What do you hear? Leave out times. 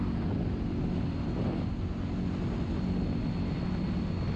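2021 CFMOTO 450L ATV's single-cylinder four-stroke engine running steadily at road cruising speed, with a thin high whine over it.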